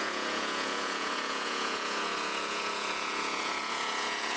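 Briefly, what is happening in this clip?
Antique tractor engine running hard under load as it drags a weighted pulling sled down a dirt track.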